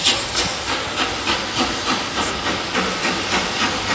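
Exhaust beats of an approaching double-headed steam train: a steady chuffing of about three beats a second over a hiss.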